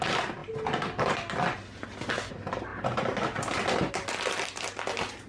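Plastic packet of chia seeds crinkling as it is handled and shaken, with a series of irregular crackles as the seeds are sprinkled onto oats.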